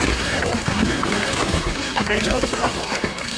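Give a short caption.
Mountain bike riding down a rocky, rooty trail: a steady clatter of knocks and rattles from the tyres, chain and suspension hitting rocks and roots, over a low rumble.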